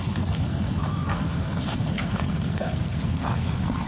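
Two brief, faint squeaks from a baby macaque, about half a second in and about two and a half seconds in, over a steady low rumble with scattered light clicks.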